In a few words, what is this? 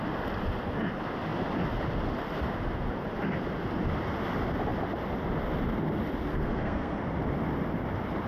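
river rapids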